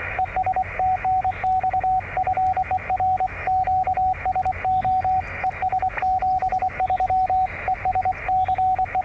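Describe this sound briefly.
Morse code (CW) from another amateur station received on an HF transceiver: a steady mid-pitched beep keyed on and off in dots and dashes over receiver hiss. The signal is strong, a 599 report.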